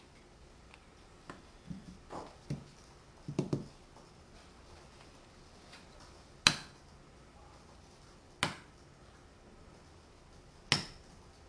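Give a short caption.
Tegu magnetic wooden building blocks clacking together as their embedded magnets snap them into place, and knocking on the tabletop as they are set down.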